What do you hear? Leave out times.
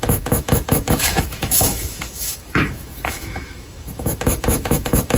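Coloured pencil scratching across hot-pressed watercolour paper in quick, short shading strokes.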